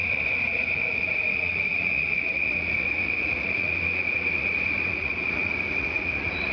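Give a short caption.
Electric commuter train braking to a stop at the platform.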